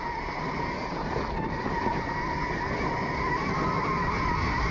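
Stark Varg electric dirt bike under way: a steady motor and drivetrain whine whose pitch wavers a little with speed, over the continuous rumble of the tyres and chassis on a rough dirt trail, growing slightly louder over the few seconds.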